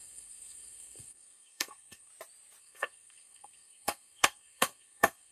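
A large knife chopping into the end of a bamboo section to split it: a few lighter strikes, then four sharp, loud chops about a third of a second apart. A steady high insect drone sits behind.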